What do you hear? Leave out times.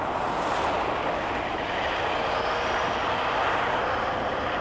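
Steady road noise of a car driving: engine and tyre noise, with a few brief high hisses along the way.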